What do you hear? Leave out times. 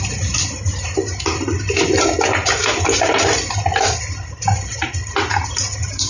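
Thick spaghetti sauce poured and squeezed from a pouch into an aluminium pot of meat, with wet squelching and many small clicks and taps of a wooden spatula against the pot.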